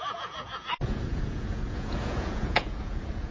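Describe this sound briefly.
A person laughing in quick, evenly repeated pulses. After a sudden cut comes a steady hiss with a single click.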